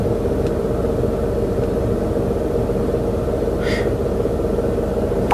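Steady low hum of a car running, heard from inside its cabin, with a light rustle near the end.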